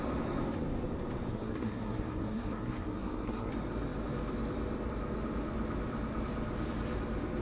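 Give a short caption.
Engine and road noise inside the cab of a moving vehicle, a steady hum throughout.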